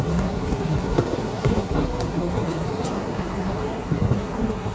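Wind and road noise on a moving bicycle's camera microphone: a steady low rumble with a few light knocks from bumps in the road.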